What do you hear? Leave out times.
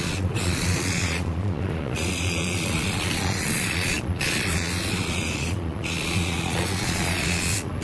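Rust-Oleum gloss clear coat hissing from an aerosol spray can in repeated passes. The hiss cuts off briefly between passes.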